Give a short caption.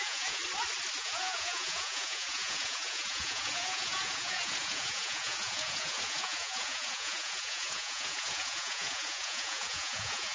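Torrential rain pouring down in a steady, dense hiss.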